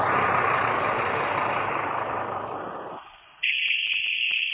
Soundscapes > Urban
Bus leaving 15
Where: Hervanta keskus What: Sound of a bus leaving bus stop Where: At a bus stop in the evening in a calm weather Method: Iphone 15 pro max voice recorder Purpose: Binary classification of sounds in an audio clip
traffic, bus, bus-stop